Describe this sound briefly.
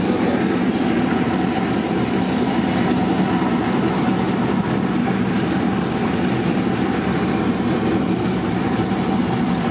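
Light single-engine propeller plane's piston engine running at low power, heard from inside the cockpit as the plane rolls along a dirt airstrip after landing. A steady, even drone that does not change in pitch or loudness.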